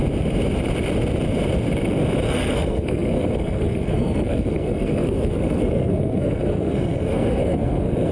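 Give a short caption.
Steady, loud wind rush and rumble on a skier's body-worn camera microphone during a fast run down a groomed piste, muffled with little treble, with the skis' scrape on the snow mixed in.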